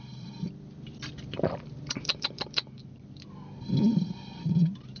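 Drinking from a plastic shaker bottle: sips and clicks, then two loud gulps about four and five seconds in, over a steady low hum in a car's cabin.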